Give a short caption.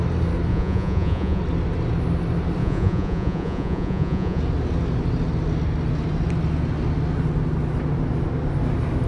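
Steady low engine or machinery hum over outdoor city background noise, with no single event standing out.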